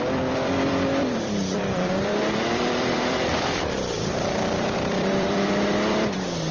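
Mercedes OM606 turbo-diesel straight-six in a BMW E28 pulling hard under load, its note climbing and then dropping about a second in, again about three and a half seconds in, and near the end, with a loud rush of wind and road noise over it.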